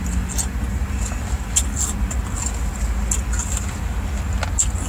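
Fork clicking and scraping in a plastic salad container, a sharp tick now and then, the loudest about four and a half seconds in, over the steady low rumble of a car interior.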